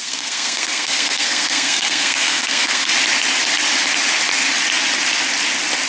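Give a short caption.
Audience applauding: a brief hush.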